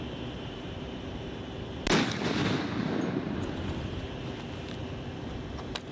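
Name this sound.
rifle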